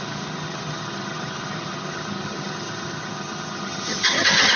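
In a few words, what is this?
steam engine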